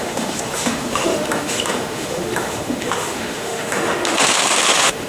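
Sports-hall background of voices with scattered sharp clicks, table tennis balls being bounced and hit. A loud rush of noise, under a second long, comes about four seconds in.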